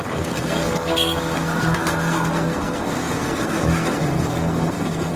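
Motorcycle engine running at a steady cruise, with wind rushing over the onboard camera's microphone.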